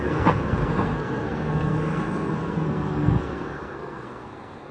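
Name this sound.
car engine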